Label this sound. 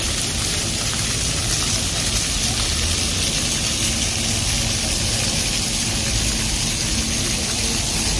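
fountain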